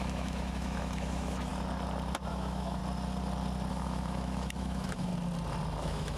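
Piper Turbo Arrow's turbocharged six-cylinder engine and propeller running at low power while taxiing, a steady drone heard from inside the cabin. The engine note shifts slightly lower about four and a half seconds in.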